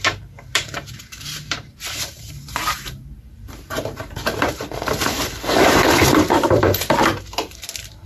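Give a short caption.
Irregular crinkling and rustling of a plastic bag and cardboard packaging as a boxed electric nailer-stapler is unpacked by hand.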